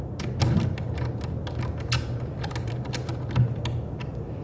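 Light, irregular metal clicks and taps as a camera top handle is seated on its mounting plate and a hex key is fitted into a mounting screw, over a faint low steady hum.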